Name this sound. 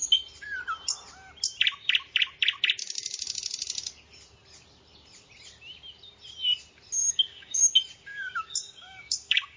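bird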